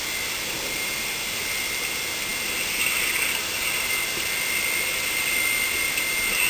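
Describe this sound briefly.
Steady underwater hiss with a faint high-pitched whine.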